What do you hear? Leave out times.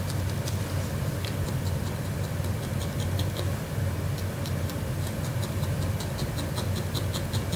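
Felting needle punching repeatedly into felting fiber.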